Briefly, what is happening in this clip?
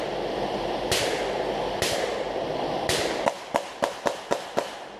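Gunshots fired downrange on a practical shooting stage, each with a short echo.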